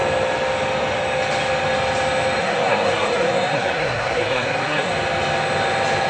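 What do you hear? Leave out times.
Production machinery running steadily as non-woven fabric feeds over its rollers, a constant mechanical hum with several steady tones.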